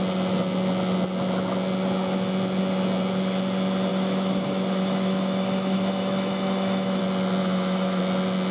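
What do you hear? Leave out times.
A 15 hp Johnson two-stroke outboard, dry-stacked, ported and fitted with Boyesen reeds, running under way on a jon boat with a steady buzzing drone and a rush of water and wind.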